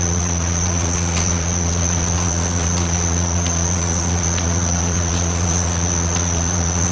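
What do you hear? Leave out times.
Insects calling.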